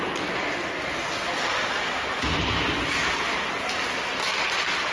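A loud thud against the rink boards during ice hockey play about two and a half seconds in, over steady arena noise, with a shorter sharp knock near the end.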